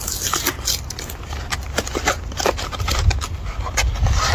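Ration-pack packets being handled and opened by hand: plastic packaging rustling and crinkling, with a few sharp clicks, and a longer stretch of crinkling near the end.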